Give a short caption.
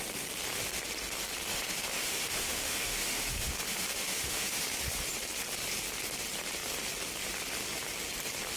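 Steady rain falling, an even hiss dotted with the ticks of single drops striking a surface.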